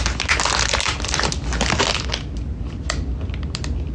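Plastic energy-bar wrapper crinkling as it is handled, dense for the first two seconds, then a few separate crackles.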